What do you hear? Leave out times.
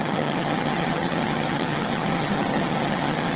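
Steady background hiss of room noise on the microphone.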